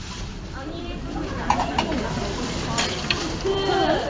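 Food frying at a street-food stall, a sizzle with stirring and a few sharp clinks of metal utensils, among the chatter of passers-by.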